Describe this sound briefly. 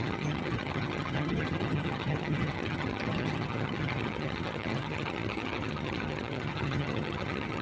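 Irregular metal clanks and knocks as a tractor's PTO drive shaft is worked by hand onto the splined input shaft of a wheat thresher, over an engine running steadily.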